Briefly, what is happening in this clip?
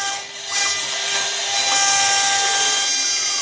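CNC router spindle running with a steady, many-toned whine while a 6 mm two-flute bit cuts through acrylic sheet, following the outline at 3000 mm per minute and 1 mm depth.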